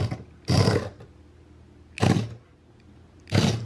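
Small electric motors of a HexBug Fire Ant remote-control robot ant whirring in four short spurts as it is driven across a tabletop.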